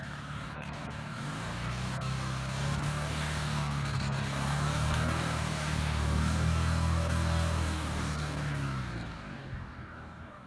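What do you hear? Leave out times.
Suzuki Sidekick's four-cylinder engine running as it is driven over gravel.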